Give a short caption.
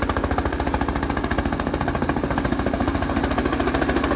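Small two-bladed light helicopter flying low nearby, its engine and rotor giving a steady drone.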